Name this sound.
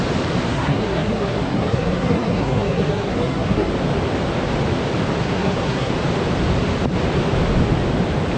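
waterfall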